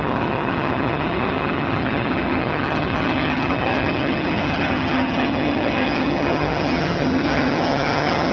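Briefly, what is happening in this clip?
Boeing C-32A (military Boeing 757) with its two Pratt & Whitney PW2040 turbofans at take-off power on the runway: a steady, loud jet roar with a high turbine whine.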